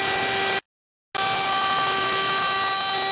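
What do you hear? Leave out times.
Router in a router table running at speed: a steady whine over a hiss.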